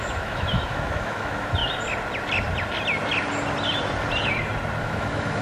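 Small birds chirping: a scattering of short, falling chirps over a steady outdoor background hiss with a faint hum.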